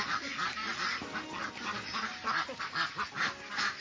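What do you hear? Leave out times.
A large flock of domestic ducks quacking, many calls overlapping continuously.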